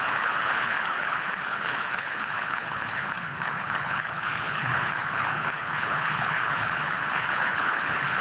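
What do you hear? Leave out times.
Sustained applause from a large audience: a loud, steady wash of many hands clapping that starts right after a speech ends.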